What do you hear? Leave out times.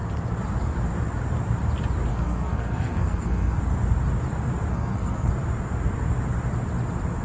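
Summer outdoor ambience.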